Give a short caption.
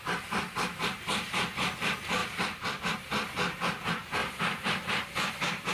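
Steam locomotive dressed as Thomas the Tank Engine, exhaust chuffing as it pulls its coaches under heavy smoke.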